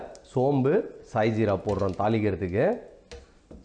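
Speech: a man talking in short phrases.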